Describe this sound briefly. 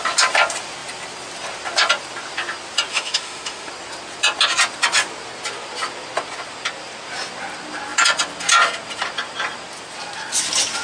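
Irregular light clicks, ticks and short rustles of cables and a wiring harness being handled and routed through a scooter frame.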